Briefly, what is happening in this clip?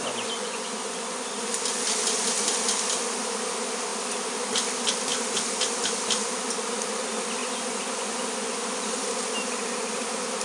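Honeybee swarm buzzing, a steady dense hum of many bees in flight around the cluster as it is taken into a straw skep.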